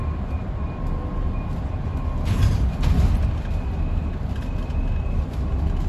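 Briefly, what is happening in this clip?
Inside a battery-electric Enviro400EV double-decker bus on the move, heard from the back of the lower deck: steady road and tyre rumble with a faint steady whine.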